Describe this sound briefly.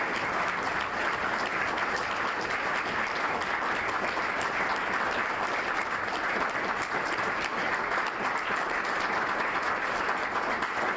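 An audience applauding.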